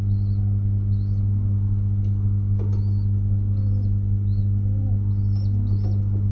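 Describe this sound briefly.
Steady low electrical hum, the loudest sound throughout.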